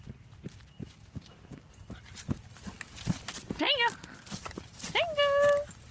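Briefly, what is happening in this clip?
Irish Terrier puppy scuffling and tugging at a rope on grass: scattered small clicks and rustles.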